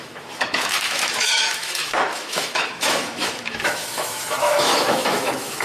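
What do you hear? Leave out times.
Pots, pans and utensils clattering now and then, with a wooden spatula stirring and scraping in a frying pan on a gas hob.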